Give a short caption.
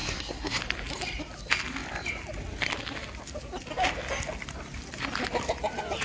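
A flock of free-range desi country chickens clucking and calling while they feed, with many short ticks mixed in.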